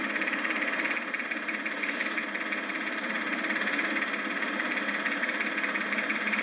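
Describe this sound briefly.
Super 8 film projector running.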